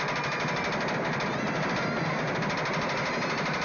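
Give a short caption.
Roller coaster train rattling along its track: a loud, very rapid, steady clatter.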